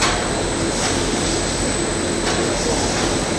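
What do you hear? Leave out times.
Continuous snack fryer running: a steady machinery noise with a thin high whine, while fried puffed snacks pour off the discharge belt into a stainless steel bin. Two sharp knocks.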